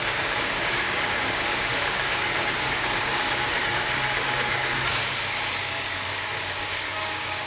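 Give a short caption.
Band sawmill running, its blade cutting lengthwise through a teak log: a steady mechanical noise with a faint steady whine.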